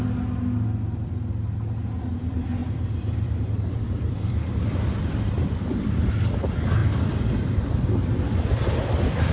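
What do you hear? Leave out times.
Diesel locomotive air horn sounding a multi-note chord in the grade-crossing pattern: long, long, short, long.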